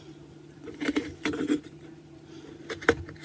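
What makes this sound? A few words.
carving knife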